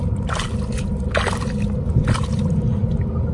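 A bare hand squelching and sloshing through wet mud and muddy water, feeling along a flooded burrow, with three sharp wet squishes about a second apart.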